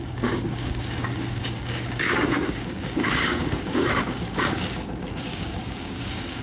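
Disposable plastic gloves crinkling and rustling as the hands handle a hair-dye applicator bottle and work dye into the hair, in several short bursts of rustle.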